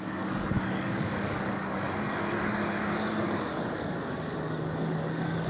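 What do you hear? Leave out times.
Heavy earthmoving machine's diesel engine running steadily.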